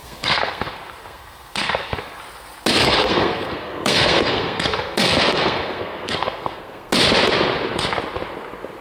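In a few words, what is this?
firework cake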